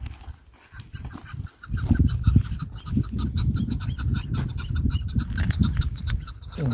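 Chukar partridges calling in a rapid run of short clucking notes, with a heavy low rumble on the microphone from about one and a half seconds in.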